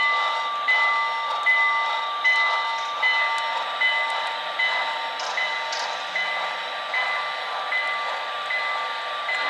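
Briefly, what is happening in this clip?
Model passenger train rolling slowly past.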